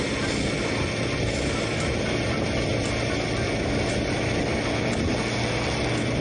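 Honda Cross Cub 110's single-cylinder engine running steadily on the move, mixed with wind and road noise.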